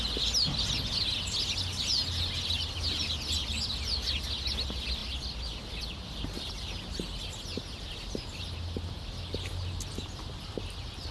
berlin, birds in a fence
recorded nov 15th, 2008.
Berlin, Germany